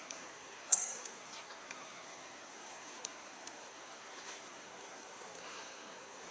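House sparrows giving faint scattered chirps over a steady hiss of park and city background. About a second in, one sudden, sharp, high-pitched sound close by stands well above everything else.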